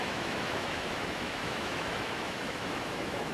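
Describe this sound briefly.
Steady outdoor wash of gentle sea water and breeze: an even hiss with no distinct events.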